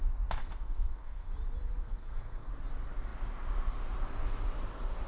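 Wind buffeting the microphone: a steady low rumble, with a single sharp click about half a second in.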